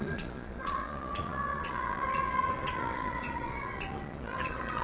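Footsteps clicking on brick paving, about two a second, with a high wavering call over the middle of the stretch and again near the end.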